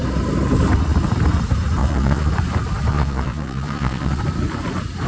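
Wind buffeting the phone's microphone on a moving motorcycle, a loud, steady, rough rush with motorcycle and road noise under it.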